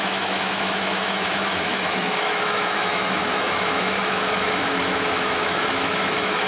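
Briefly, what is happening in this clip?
Hoover WindTunnel self-propelled bagless upright vacuum (model U6630) running steadily.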